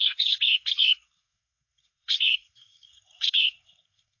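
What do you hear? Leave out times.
Sooty-headed bulbul (kutilang) singing energetically.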